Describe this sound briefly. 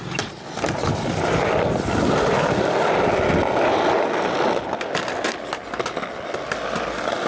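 Skateboard wheels rolling over concrete in a continuous rumble, with sharp knocks from the board now and then.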